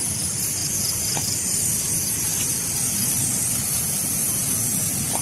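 Steady high-pitched chorus of insects, crickets or cicadas, droning without a break over a faint low rumble.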